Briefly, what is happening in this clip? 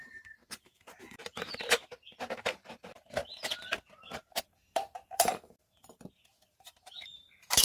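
Thin aluminium drink can being cut open with scissors: irregular snips, clicks and crinkles of the thin metal.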